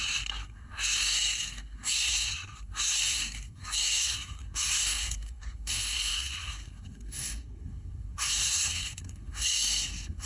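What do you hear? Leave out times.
Alcohol marker nib stroking back and forth on paper, colouring in.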